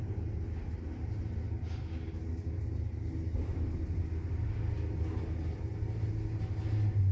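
A 2015 electric passenger lift car travels upward, giving a steady low rumble inside the cabin that grows briefly louder near the end.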